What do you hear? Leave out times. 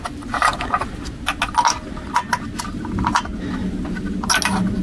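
Spark plug lead boots on a GAZ-66's V8 being wiggled and twisted on the plugs by hand, giving a run of small sharp clicks and rattles. This is a check for a loose plug terminal that does not grip the plug firmly.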